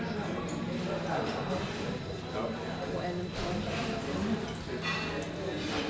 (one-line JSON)
{"title": "Großer Arbersee, Arberseestraße, Bayerisch Eisenstein, Deutschland - Im Arberseehaus", "date": "2019-12-26 11:25:00", "description": "Kurze Sequenz aus dem inneren des Arberseehaus.", "latitude": "49.10", "longitude": "13.16", "altitude": "943", "timezone": "Europe/Berlin"}